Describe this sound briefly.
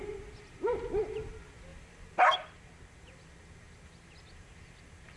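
Two dogs playing and vocalising: two runs of short yowling calls that rise and fall.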